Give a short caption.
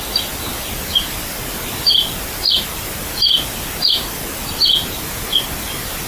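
A small bird chirping faintly.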